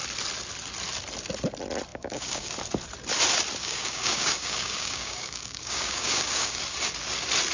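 Clear plastic bag crinkling and crackling as hands pull and pick at its tied end to unwrap a stainless steel pot.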